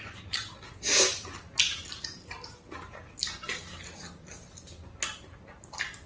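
Eating by hand: irregular short wet chewing sounds, along with soft squishing as rice is squeezed and mixed by hand on a steel plate.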